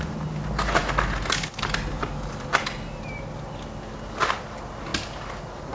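Intermittent crinkling, rustling and light clicks of an Intello Plus airtight membrane sheet being cut with a utility knife along a window frame and the offcut handled.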